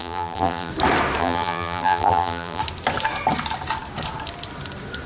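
Flat wooden spatula stirring chopped almonds, cashews and raisins as they roast in ghee in a nonstick wok: soft scraping and small clicks of the nuts, over a faint sizzle. One sharper knock comes a little past two seconds in.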